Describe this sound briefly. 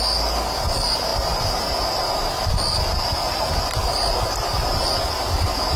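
Crickets trilling steadily in one continuous high-pitched tone that swells slightly, with a few faint clicks as fruit peel is pulled apart.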